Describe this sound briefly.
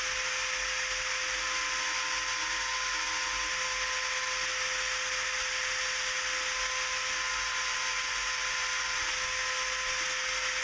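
Rotary-tool spindle of a DIY CNC mill running at high speed, a steady whine and hiss as its engraving bit mills a copper-clad FR4 circuit board. A fainter high tone drops out and comes back now and then.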